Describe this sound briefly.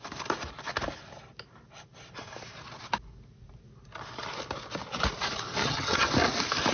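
Cardboard Creme Egg carton being handled: a few sharp taps and knocks.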